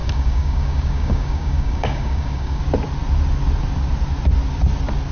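A handful of scattered computer mouse clicks over a steady low background hum.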